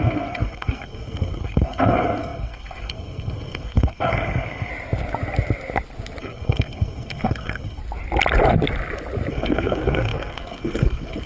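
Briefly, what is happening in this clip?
Underwater sound of a spearfishing diver swimming over a reef: water rushing and gurgling past the camera.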